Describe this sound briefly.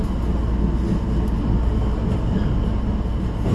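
Inside a KiHa E120 diesel railcar under way: a steady rumble of wheels on rail with a few sharp clicks.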